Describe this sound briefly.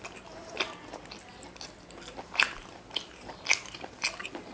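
Wet chewing and lip-smacking of a person eating chicken leg curry and biryani by hand.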